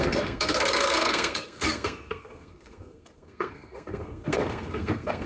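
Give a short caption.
Galvanised steel cattle crush gates and levers being worked, as one weighed animal is let out and the next comes onto the scale.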